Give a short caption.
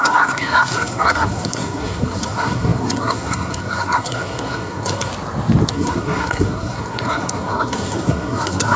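A flock of birds calling.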